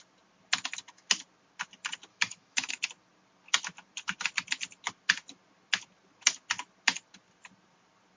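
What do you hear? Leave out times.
Typing on a computer keyboard: irregular runs of keystroke clicks.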